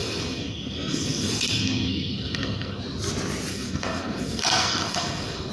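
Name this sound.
hoverboard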